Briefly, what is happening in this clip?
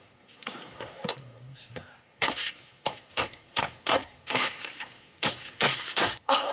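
Clattering and clicking of small hard objects being handled, many separate sharp knocks.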